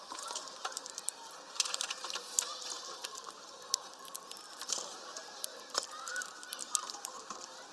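Small birds at a feeder, a great tit and greenfinches, pecking and cracking seeds and nuts: many irregular sharp clicks and taps, with a few short chirps.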